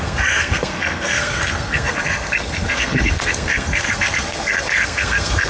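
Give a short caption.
Geese honking.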